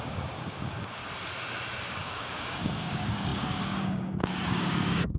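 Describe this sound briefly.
Distant airliner engines running on the runway, mixed with wind on the microphone.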